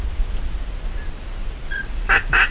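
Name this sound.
duck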